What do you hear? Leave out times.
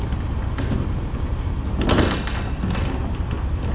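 Ratchet binder being cranked to tighten a load chain: metal clicking and chain clinking.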